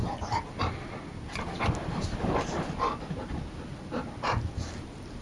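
A dog panting and snuffling in short, irregular puffs as it pushes its nose under the edge of a couch.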